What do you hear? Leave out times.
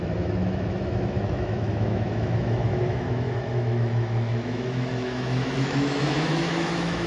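Competition pulling tractor's engine running flat out as a John Deere tractor drags the weight-transfer sled.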